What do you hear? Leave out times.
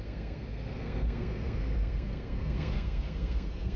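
Scania K230UB bus's five-cylinder diesel engine heard from inside the passenger saloon as the bus is driven hard. Over a heavy low rumble.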